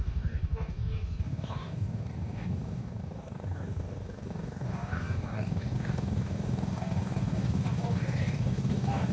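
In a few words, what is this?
motorcycle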